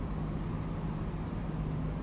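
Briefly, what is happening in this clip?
City street ambience: a steady low hum of traffic and engines with a constant drone underneath.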